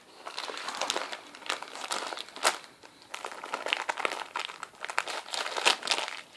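Christmas wrapping paper crinkling and crackling in irregular spells as a West Highland white terrier bites and pulls at a wrapped present, with one sharp crack at about two and a half seconds.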